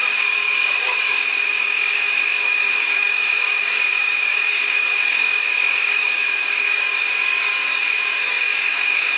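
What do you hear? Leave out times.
Cockpit voice recorder audio inside a Yak-42D cockpit during engine start: a steady high-pitched whine.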